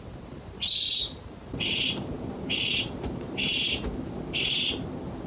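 Hyperolius reed frogs calling at night: a loud, buzzy call repeated about once a second, six in a row, each about half a second long.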